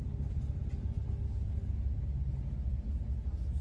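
Steady low rumble of a moving bus's engine and road noise, heard from inside the passenger cabin.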